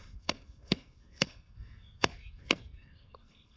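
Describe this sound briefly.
About a dozen sharp taps in uneven clusters on a poured-stone pool coping stone, setting it down into its mortar bed.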